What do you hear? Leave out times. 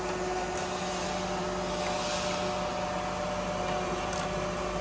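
Jakobsen SJ24 surface grinder running with auto cut (automatic downfeed) switched on: a steady machine hum made of several even tones.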